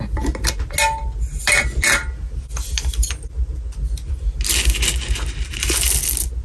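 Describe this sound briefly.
Whole coffee beans poured into a stainless steel hand-crank coffee grinder, rattling against the metal hopper in several pours.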